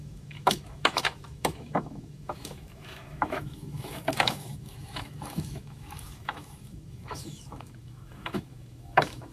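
Irregular sharp clicks and knocks as a crab net is hauled in over the side of an aluminium boat, its floats knocking on the hull and a plastic tub, over a steady low hum.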